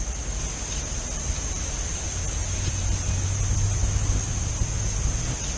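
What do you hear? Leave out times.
Low, steady drone of a distant paramotor engine.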